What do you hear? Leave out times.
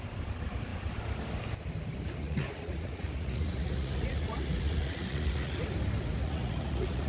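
Street traffic: cars and taxis passing on a town road.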